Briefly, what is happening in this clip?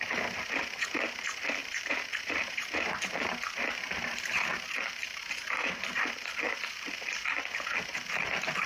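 Hard ice being bitten and chewed: a rapid, dense run of crunches and cracks.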